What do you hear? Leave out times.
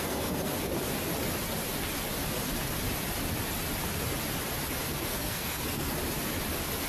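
Heavy rain falling steadily, with thunder.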